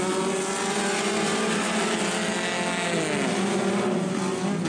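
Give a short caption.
A pack of four-cylinder dirt-track stock cars racing together, several engines running hard at once, their pitches overlapping and rising and falling continuously.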